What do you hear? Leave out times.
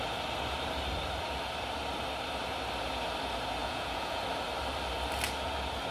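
Steady hum and hiss of DC TIG welding: the Unitor UWI 500 TP inverter welding machine running with its arc burning on a steel plate, a low rumble underneath.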